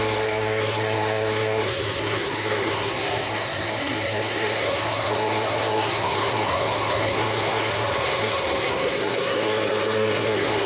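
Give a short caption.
Steady drone of a running motor: a constant low hum with several steady tones above it.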